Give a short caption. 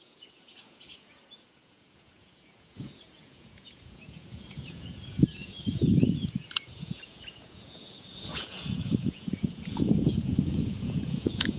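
Small birds chirping faintly, scattered short calls.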